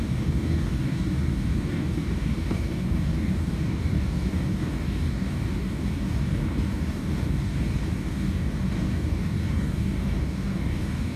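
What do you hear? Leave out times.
Cabin noise of a Boeing 787-10 taxiing, heard from inside the cabin: its engines at idle and the rolling of the airliner on the taxiway make a steady low rumble.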